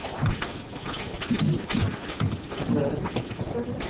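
Classroom commotion as students pass papers forward: scattered irregular knocks and thumps from desks and chairs, with faint murmured voices.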